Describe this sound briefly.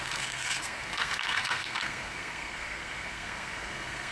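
Plastic courier mailer and bubble wrap crinkling as they are opened and unwrapped by hand.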